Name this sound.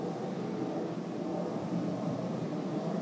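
rumble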